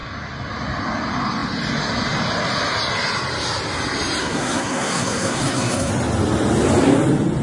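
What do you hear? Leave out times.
Airliners on approach passing low overhead, one after another.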